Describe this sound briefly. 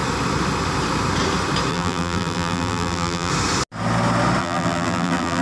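Diesel engines of a dump truck and a wheeled excavator running.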